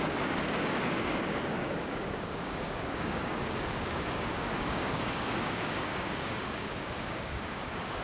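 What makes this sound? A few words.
ocean waves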